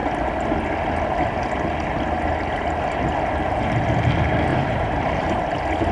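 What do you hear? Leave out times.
Steady, muffled rushing of water heard by a camera submerged in its waterproof housing.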